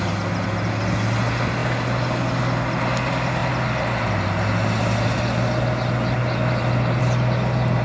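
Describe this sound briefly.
Heavy road-construction machinery's diesel engines running steadily under work, a deep continuous engine drone.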